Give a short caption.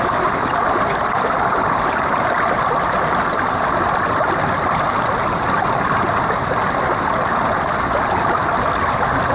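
Small creek spilling over a low rock step into a shallow pool: the steady, even rush of running water with fine splashing.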